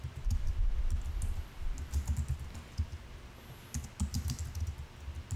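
Typing on a computer keyboard: a quick run of keystrokes, each with a dull thud, a short lull about two and a half seconds in, then more keystrokes.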